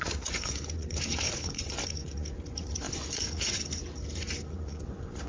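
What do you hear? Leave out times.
Handling noise: scattered light clicks and metallic rattles over a steady low rumble.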